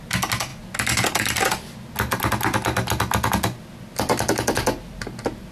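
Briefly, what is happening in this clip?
Alps64 mechanical keyboard with click-modded Salmon Alps switches (White Alps click leaves) in a walnut case being typed on, with crisp clicky keystrokes.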